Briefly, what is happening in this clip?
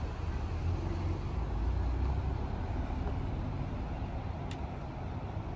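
Low, steady engine and exhaust rumble of a lowered widebody Mitsubishi Lancer rolling slowly past, with a few faint clicks.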